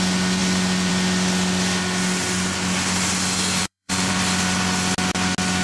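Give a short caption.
Elastec All Terrain Vacuum system running at a high, steady speed with a loud, even drone.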